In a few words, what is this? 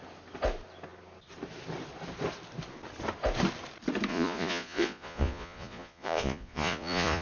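handling noise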